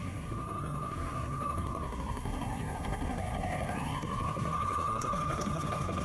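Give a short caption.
A siren wailing, rising quickly, holding.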